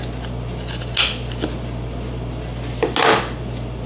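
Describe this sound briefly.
Scissors snipping through ribbed knit sweater fabric in a handful of separate cuts.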